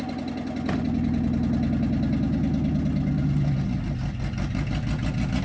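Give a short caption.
A 2003 Ford F-250 pickup's engine starts and keeps running. It is revved up and settles back down several times.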